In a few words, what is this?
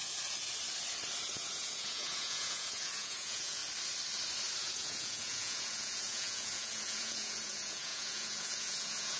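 frying vegetables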